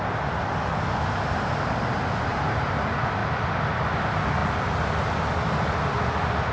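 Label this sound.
traffic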